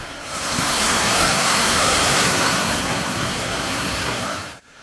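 A shallow, rocky stream rushing over stones: a steady hiss of running water. It swells about half a second in and cuts off suddenly near the end.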